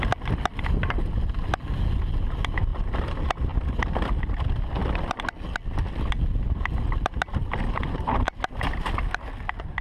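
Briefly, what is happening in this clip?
2015 Giant Reign Advanced full-suspension mountain bike riding fast down a dirt singletrack: tyre noise over dirt and a low wind rumble on the microphone, with dense, irregular clicking and rattling over it.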